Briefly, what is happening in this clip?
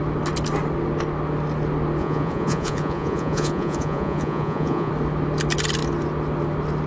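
Metal hand tool scraping and clicking inside the water-jacket drain hole of an old Ford engine block, digging out sludge that has built up in the cooling system.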